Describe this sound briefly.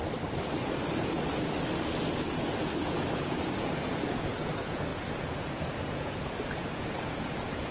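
Creek water rushing over a shallow rocky riffle.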